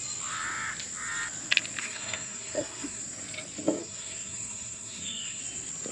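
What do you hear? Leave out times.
Crickets chirring steadily, with birds calling now and then. A few sharp knocks and scrapes of a ladle on a clay dish and an aluminium pot as boiled rice is spooned in.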